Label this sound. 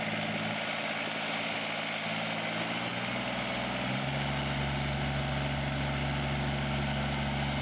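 tractor engine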